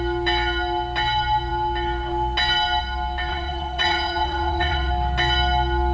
roder, church, bells
The sound of the noon church bells recorded from across the street on a windy late summer day. Some cars passing by on the stoney road.
Roder, Kirche, Glocken
Das Geräusch von der Mittagsglocke der Kirche, aufgenommen von der Straße gegenüber an einem windigen, spätsommerlichen Tag. Einige Autos fahren auf der steinigen Straße vorbei.
Roder, église, cloches
Le son du carillon de midi à l’église enregistré depuis l’autre côté de la rue, un jour venteux à la fin de l’été Dans le fond, on entend des voitures roulant sur la route en pierre.
Luxembourg, 17 September